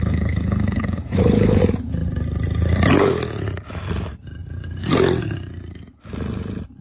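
Leopard growling and snarling at close range: a continuous deep rumble broken by several louder, rough snarls, which die down near the end.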